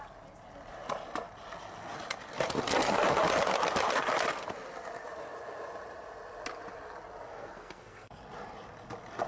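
Skateboard wheels rolling over asphalt, loudest for about two seconds from two and a half seconds in. A few sharp clacks of the board come in between.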